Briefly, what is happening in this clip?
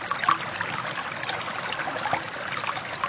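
Shallow, clear stream flowing over a sandy bed and around stones: a steady trickling babble, flecked with many tiny splashes.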